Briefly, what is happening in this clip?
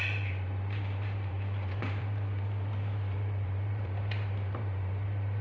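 A steady low hum, with a few light clicks and knocks.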